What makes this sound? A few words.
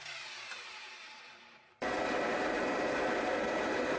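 power saw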